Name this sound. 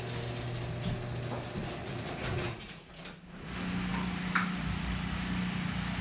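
motorcycle starter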